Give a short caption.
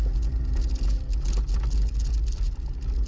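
Wind buffeting and road rumble from a gravel bike descending a rough, stony dirt track, picked up by a handlebar-mounted camera: a loud, steady low rumble with constant rattling and clicking as the tyres run over loose gravel.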